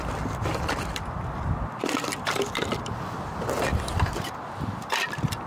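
Pieces of split firewood knocking against each other as they are set down on a pile: a string of sharp wooden clacks, loudest in a cluster about two seconds in and again about five seconds in.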